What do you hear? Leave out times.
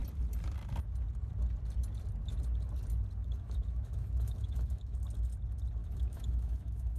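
Vehicle driving on a gravel road, heard from inside: a steady low rumble with light rattling and clicking throughout.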